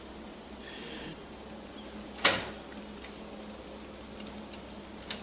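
Front door of a Canon imageRUNNER 2002 copier being opened: a sharp click about one and a half seconds in, then a louder knock half a second later. A faint steady hum runs underneath, with a few light clicks as hands work in the toner compartment near the end.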